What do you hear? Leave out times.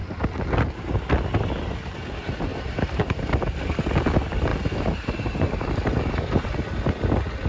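Wind buffeting the microphone while riding on a moving two-wheeler, mixed with engine, tyre and passing traffic noise.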